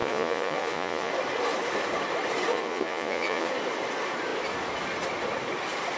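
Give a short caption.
Passenger coaches of a steam-hauled train running over the rails, heard from a coach window.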